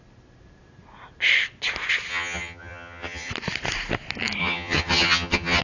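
Handling noise from the camera being moved: rustling and scraping close to the microphone begin about a second in, then turn into a fast run of clicks and taps near the end.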